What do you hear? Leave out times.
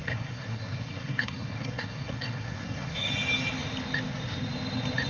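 ATM keypad beeping as a withdrawal code is keyed in: about nine short, identical beeps at an irregular typing pace, over a steady low hum.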